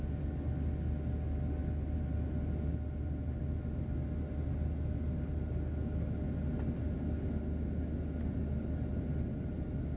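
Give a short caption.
Cabin noise of a Boeing 737-800 climbing out after takeoff: the steady drone of its CFM56 turbofan engines, heard from a seat beside the engine. There is a strong deep rumble under a few faint, steady whining tones.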